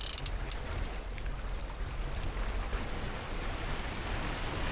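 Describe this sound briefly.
Motorboat engine running underway, a steady low rumble with water rushing past and wind buffeting the microphone.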